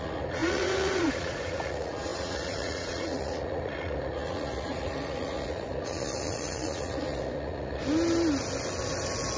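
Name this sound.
RC excavator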